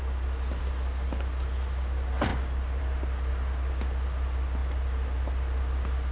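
A parked car's engine idling with a steady low rumble, with faint small clicks and one sharp hit about two seconds in.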